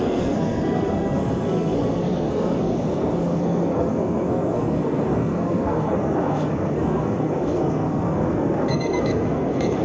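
A small electric RC airplane, a foam glider converted to motor power, in flight: its motor and propeller buzz under a steady rush of wind noise, and the motor's pitch glides down near the start. A few short high beeps sound about eight and a half to nine and a half seconds in.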